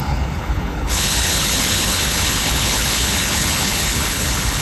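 Compressed air hissing out of a standing Red Rattler vintage electric train's air system. The loud, even hiss starts suddenly about a second in and runs on for about four seconds, over a low rumble.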